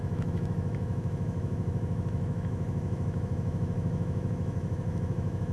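A steady low machine hum runs throughout, with a few faint ticks over it.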